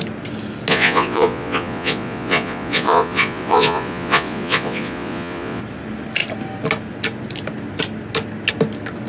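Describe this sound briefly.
Glossy slime being poked and stretched, giving many sharp little clicks and pops.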